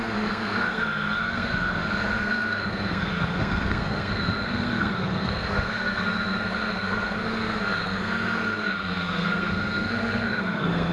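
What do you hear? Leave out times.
Electric motors and propellers of an SK450 quadcopter buzzing as picked up by its onboard camera, the pitch rising and falling as the throttle changes through flips and turns.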